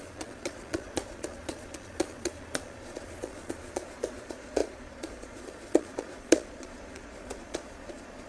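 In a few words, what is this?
slime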